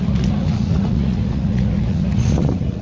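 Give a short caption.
Outdoor background of indistinct voices over a steady low mechanical hum.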